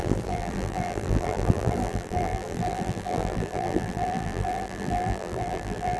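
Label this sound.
crossing bell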